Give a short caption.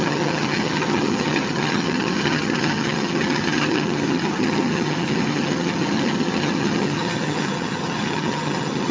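Kubota DC-105X combine harvester running steadily as it cuts rice: diesel engine and threshing machinery making an even, unbroken drone.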